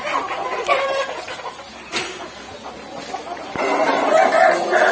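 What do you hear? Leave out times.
Caged Aseel (Peruvidai) chickens clucking, with a rooster crowing.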